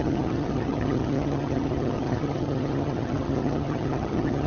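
Steady hum and hiss of fishroom equipment: the air supply and filtration running on a room full of aquarium tanks, with no sudden sounds.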